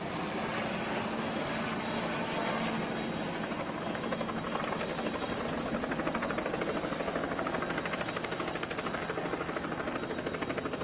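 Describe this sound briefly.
Engine drone with a rapid, even beating in the low end.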